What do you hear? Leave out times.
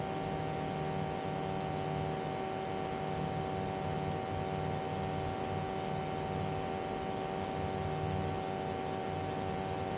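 Steady electrical hum and hiss with two unchanging tones on the aircraft's intercom audio feed, the line idle with no one transmitting.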